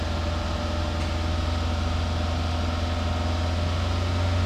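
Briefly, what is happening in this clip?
Toyota 2SZ-FE 1.3-litre four-cylinder engine idling steadily, heard at the tailpipe just after a WAKO'S RECS intake-cleaner treatment while it burns off the cleaner.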